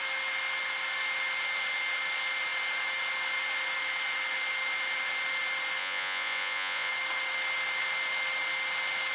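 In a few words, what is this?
drill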